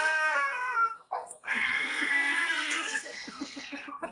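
A young child crying in long, high, wavering wails, with a short break about a second in.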